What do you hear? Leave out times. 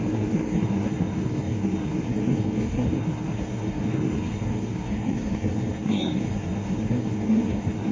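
Passenger train's LHB coaches passing at speed close by: a steady, loud rumble and clatter of wheels on the rails.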